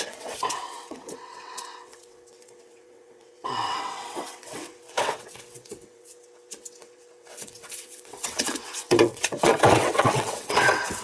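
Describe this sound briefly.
Irregular clinks, clicks and scraping as dauber-topped cans of PVC primer and cement are handled and white PVC drain fittings are swabbed and knocked together.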